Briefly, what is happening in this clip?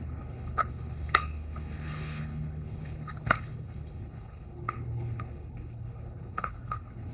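Scattered light clicks and taps of a plastic fog-light housing and its mounting bracket being handled and fitted together.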